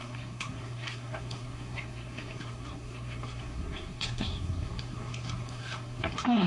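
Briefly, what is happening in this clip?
A person chewing scallops close to the microphone, with many small wet mouth clicks.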